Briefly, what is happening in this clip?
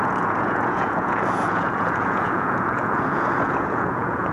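Steady rushing noise of wind and choppy water around an open boat, with no distinct events.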